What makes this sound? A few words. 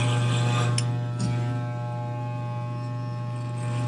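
hair clippers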